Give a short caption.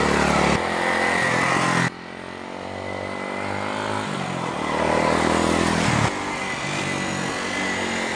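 Suzuki Grasstracker Big Boy's single-cylinder engine heard from the roadside as the motorcycle rides toward and past.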